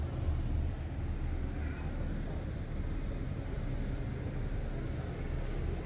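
Steady low drone of a river cruise boat's engines, with a rough, fluctuating rumble over it.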